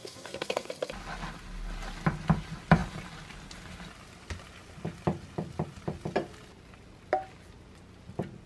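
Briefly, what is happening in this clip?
Thick crab and egg rice porridge sizzling in a nonstick frying pan while a spatula stirs it, with many short scrapes and knocks of the spatula against the pan.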